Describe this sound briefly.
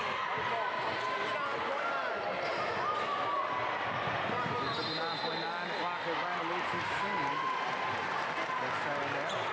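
Busy gymnasium hubbub: many overlapping voices from players and spectators, with a basketball bouncing on the hardwood floor.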